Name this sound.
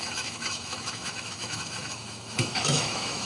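bolt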